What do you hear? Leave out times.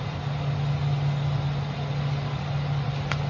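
Steady low mechanical hum, with a few light clicks and scrapes of a plastic spoon against a ceramic bowl as chopped vegetables are stirred into mayonnaise.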